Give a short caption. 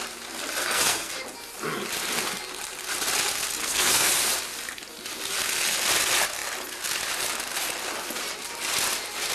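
Wrapping paper being torn off a large gift box and crumpled, in a run of irregular ripping and rustling bursts.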